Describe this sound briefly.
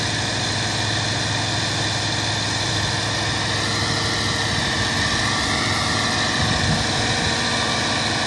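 Dump truck's diesel engine running steadily while the tipper bed is raised and the load pours out.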